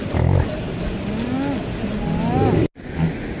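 Yaks in the herd grunting and calling: a low call about half a second in, then short rising calls toward the middle. Under them, a regular swish of milk squirting into a metal pail as a yak is hand-milked, until the sound briefly drops out about two and a half seconds in.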